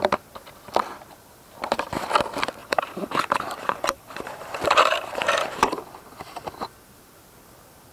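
Leaves and branches rustling, with sharp twig snaps, as someone pushes through dense bamboo undergrowth on foot; irregular bursts that stop about six and a half seconds in.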